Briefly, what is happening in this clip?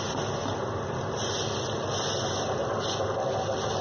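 Plastic bag crinkling and rustling in the hands, in a few hissy surges, over a steady background hum.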